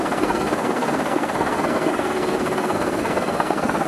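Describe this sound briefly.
Helicopter engine and rotor noise, a steady dense drone with no let-up.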